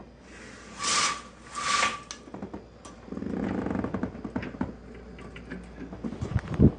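Horizontal window blinds being pulled shut by their cord: two quick scraping pulls of the cord about one and two seconds in, then the slats rattle for a second or so. A few sharp knocks come near the end.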